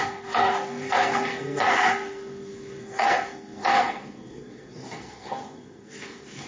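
Kitchen knife chopping red onion on a white cutting board: sharp knocks about every half second, a pause, two more strokes around three seconds in, then only faint cutting.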